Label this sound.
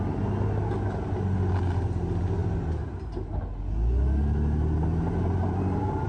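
bulldozer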